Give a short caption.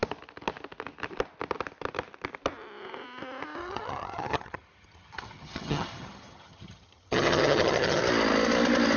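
A run of sharp cracks and snaps.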